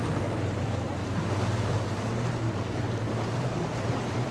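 Motorboat engine running steadily, a low hum over the wash of waves and wind.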